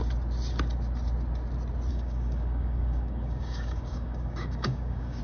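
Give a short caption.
Pokémon trading cards being slid and flipped one by one by hand: faint rustling and a few clicks as the cards rub and tap against each other, over a steady low hum.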